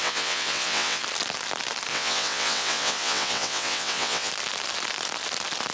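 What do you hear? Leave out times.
Heavy rain falling on a Terra Nova Southern Cross 1 tent's flysheet.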